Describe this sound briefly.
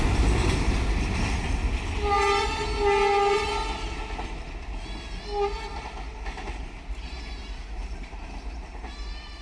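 WDM3A diesel locomotive (ALCO 16-cylinder engine) running light through a station.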